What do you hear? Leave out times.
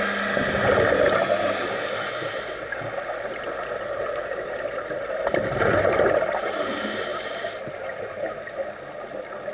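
Scuba regulator breathing heard underwater.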